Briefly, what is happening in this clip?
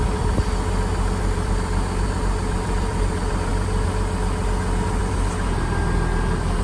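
International 856 tractor engine idling steadily.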